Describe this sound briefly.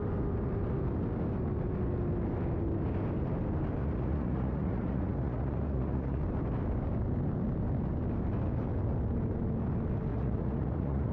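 A tuned Suzuki GSX-R1000R inline-four accelerating hard from a standing start.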